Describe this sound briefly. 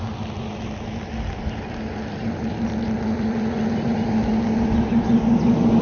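Two vehicles passing by on a road, each rising and fading.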